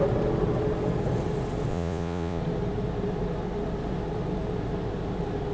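Automatic tunnel car wash running, heard from inside the car's cabin: a steady drone of machinery and water spray on the body, with a faint steady hum running through it.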